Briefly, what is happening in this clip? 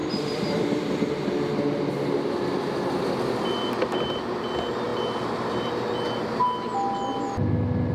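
Class 171 Turbostar diesel multiple unit running at a station, with a run of evenly spaced high beeps like door-warning tones.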